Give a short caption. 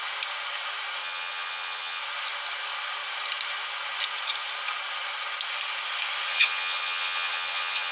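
Scattered clicks and taps of small parts and a plastic enclosure being handled on a workbench, over a steady hiss.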